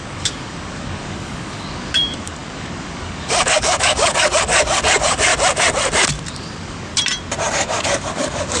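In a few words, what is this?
saw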